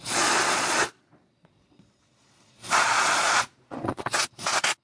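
Compressed-air blow gun firing blasts of air: two of about a second each, then a quick run of short bursts near the end. The air is being forced between a set plaster mold and its plastic bucket form to break the mold free for demolding.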